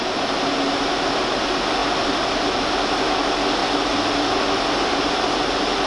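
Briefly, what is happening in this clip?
Vents OV 2E 200 single-phase 200 mm axial exhaust fan running at full speed: a steady rush of air with a faint low hum in it.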